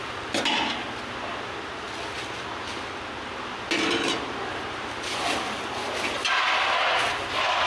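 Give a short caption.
A thin plastic bag rustling and crinkling as it is handled and filled with cooked rice.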